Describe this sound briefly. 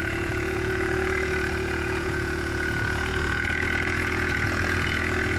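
ATV engine running steadily while riding over snow.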